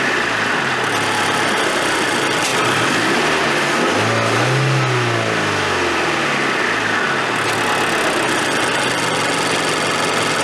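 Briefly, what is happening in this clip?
2013 Mazda 6's 2.0-litre PE-VPS (SkyActiv-G) four-cylinder petrol engine revved repeatedly with the car standing still.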